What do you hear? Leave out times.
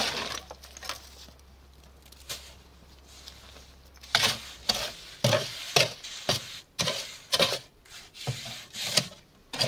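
Irregular knocks, clinks and scrapes of hand tools at work.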